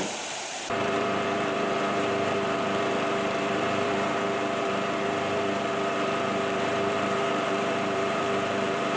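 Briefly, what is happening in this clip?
Craftsman LT2000 riding mower running at a steady speed with its blades engaged, washing its deck: hose water fed through the washout port sprays out of the discharge chute.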